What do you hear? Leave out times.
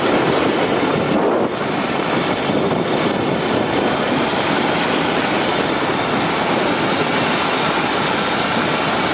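Steady wind rushing over the microphone of a camera carried on a moving motorcycle, with the motorcycle's running noise beneath it on a dirt road.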